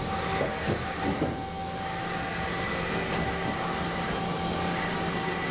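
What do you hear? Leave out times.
Haas VF-6SS vertical machining center running under power: a steady mechanical hum with several steady tones.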